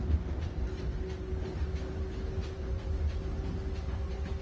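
Narrow-gauge passenger train rolling along, heard from aboard an open excursion car: a steady low rumble with a light, irregular clicking of the wheels on the rails and a steady hum.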